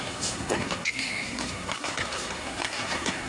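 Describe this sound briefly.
Badminton rally in an indoor arena: irregular sharp cracks of rackets striking the shuttlecock, mixed with players' footfalls on the court. A steady murmur of the crowd fills the hall behind them.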